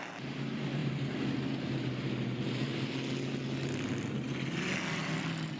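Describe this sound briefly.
Ford Crown Victoria race cars' V8 engines running hard around an oval track, the engine notes rising and falling as the cars pass and the pack comes through.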